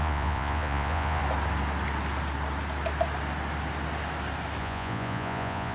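Water pouring steadily from a glass bottle into the plastic water tank of a Makita CC301D cordless glass and tile cutter, over a steady low hum.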